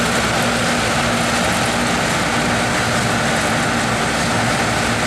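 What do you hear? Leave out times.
Bizon combine harvester running at a constant, steady speed while cutting and threshing a pea crop that lies flat on the ground.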